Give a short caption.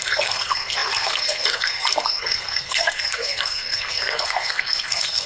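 River water trickling and gurgling over stones, with a steady, high-pitched, finely pulsing trill of night insects over it.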